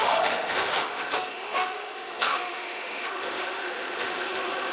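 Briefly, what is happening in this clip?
Four-mold rice cake popping machine cycling.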